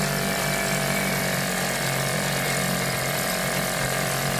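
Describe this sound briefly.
British Seagull Silver Century single-cylinder two-stroke outboard motor running steadily under way, at a constant speed with no change in revs.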